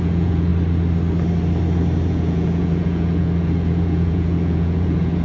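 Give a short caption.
Turboprop airliner cabin noise in flight.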